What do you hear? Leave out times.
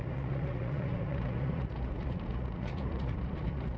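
Toyota 1UZ-FE V8 in a four-wheel-drive Ford Sierra rally car, heard from inside the cabin, pulling at a steady pitch over continuous tyre and road noise on a dirt track.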